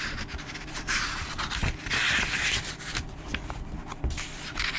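Paper rustling as the pages of a book are handled and turned, with irregular swishes and a few sharp clicks.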